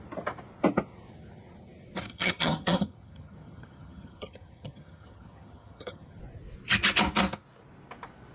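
Hand-work sounds from fitting a red oak cabinet door and screwing a concealed hinge with a hand screwdriver: brief clusters of sharp wooden and metal knocks and clicks, with the fullest runs about two and a half seconds and about seven seconds in.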